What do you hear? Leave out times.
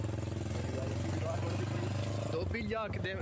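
An engine running steadily at an even pitch close by.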